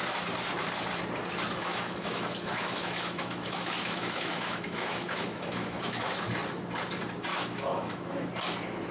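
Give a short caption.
Parchment paper crinkling as hands press it down onto a pan of layered bar filling topped with chopped pistachios, packing it down. The sound is a dense, irregular run of crinkles, crackles and crunches.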